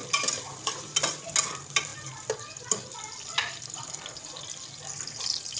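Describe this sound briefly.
Sliced onions frying in hot oil in a pot.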